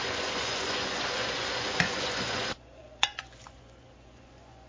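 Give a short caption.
Stir-fry of Chinese cabbage, meatball slices and bean sprouts sizzling steadily in a hot metal pan while being stirred, with occasional sharp clicks of the spatula against the pan.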